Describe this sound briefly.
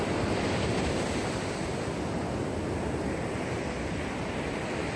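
Mediterranean Sea waves breaking and washing up a beach.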